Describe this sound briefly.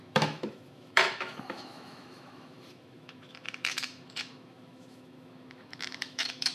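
A series of clicks, taps and short rattles from plastic and metal parts being handled: the electric starter's cord and plug housing being fitted on top of a snowblower engine, with a couple of longer scraping or rattling handling noises and a steady low hum underneath.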